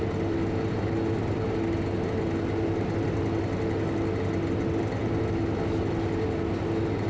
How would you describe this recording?
recorded inside of a walk-in fridge. a room in a basement which is a big fridge for storing products for a restaurant. recorder was placed right below the cooling unit. you can hear the swish and rattle of the fan. (sony d50 internal mics)